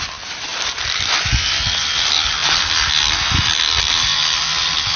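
Battery-powered electric rubber-tapping knife running as it shaves a thin strip of bark along the tapping cut of a rubber tree, a steady mechanical buzzing and scraping that starts about a second in.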